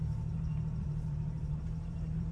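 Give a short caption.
1975 AM General DJ5-D postal Jeep's engine running while it drives, heard from inside the cab.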